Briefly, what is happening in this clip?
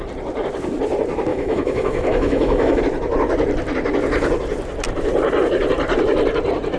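Steam locomotive working hard as it hauls a train, its exhaust chuffing in a rapid beat, growing steadily louder as it approaches.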